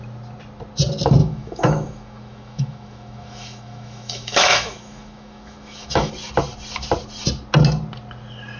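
Irregular knocks and rubbing scrapes: a loud knock about four and a half seconds in and a quick run of them near the end, over a steady low electrical hum.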